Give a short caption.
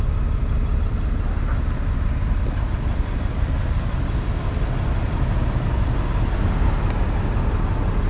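Steady low rumble of an idling vehicle engine.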